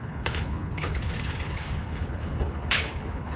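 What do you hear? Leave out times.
Ratchet wrench working the cylinder head bolts of an LY5 5.3 L V8: scattered ratchet clicks and clinks of metal.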